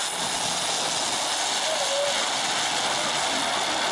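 Ground firework burning on the ground and spraying sparks, a loud, steady hiss.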